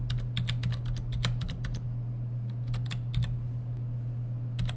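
Computer keyboard being typed on, keying in numbers: a fast run of keystrokes in the first two seconds, a few more about three seconds in, and another short run near the end, over a steady low hum.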